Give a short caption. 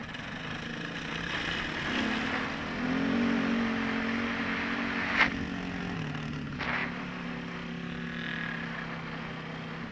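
Yamaha WR250 single-cylinder dirt bike engine heard from a helmet camera, revving up and shifting through the gears as it rides.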